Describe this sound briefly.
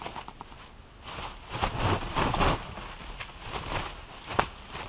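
Young black storks flapping their wings on the nest, a stretch of wing beats and nest-stick rustling.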